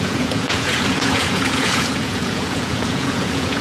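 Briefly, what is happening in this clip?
Shallow forest stream trickling steadily.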